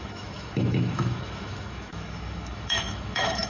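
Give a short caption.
Dishes and eating utensils clinking.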